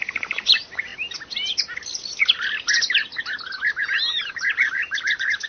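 Several birds singing and calling at once, with overlapping quick chirps and short whistled notes. In the second half there is a steady run of rapid repeated notes.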